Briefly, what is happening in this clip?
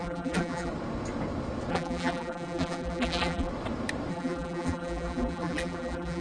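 A string of sharp, short clicks at irregular intervals from a homemade 2 kV surge generator firing repeated surges through a 14 ohm source into a multimeter under test.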